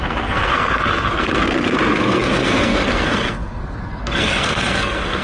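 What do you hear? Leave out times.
The electric motor and gears of a cheap HB Toys RC crawler truck running as it drives through water and mud.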